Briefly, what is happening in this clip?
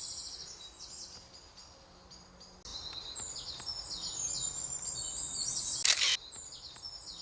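Songbirds singing in short repeated chirping phrases outdoors, broken by three sharp clicks.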